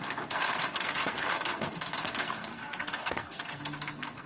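Red plastic shopping cart rattling and clicking as it is pushed along, with irregular sharp clicks over a steady hiss.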